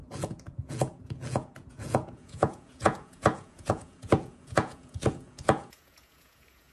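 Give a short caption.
Kitchen knife slicing cucumber on a wooden cutting board.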